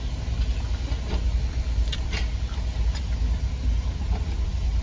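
Truck engine running, a steady low rumble heard from inside the cab, with a few faint clicks about two seconds in.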